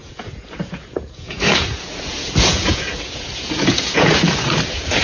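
Irregular rustling and scraping as a long-pole harvesting sickle works among oil palm fronds, a few louder scrapes coming after the first second or so.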